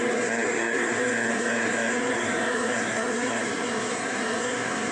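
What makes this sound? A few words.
printing press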